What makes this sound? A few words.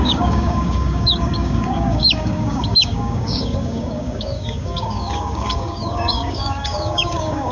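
chicks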